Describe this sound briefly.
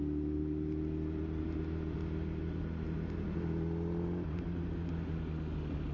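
Suzuki Hayabusa's inline-four engine running at low revs under light throttle.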